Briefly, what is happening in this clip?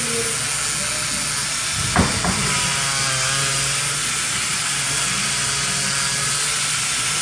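Dental contra-angle handpiece running with a steady hiss and low hum as it drives an extra-fine-grain SpaceFile strip stripping enamel between lower front teeth.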